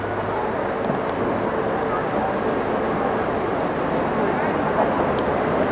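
Steady rushing outdoor ambience at a roadside inline speed-skating race, with indistinct voices mixed into the noise.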